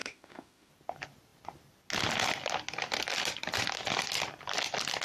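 Clear plastic toy packaging crinkling as it is handled, starting about two seconds in after a near-quiet stretch with a few faint ticks.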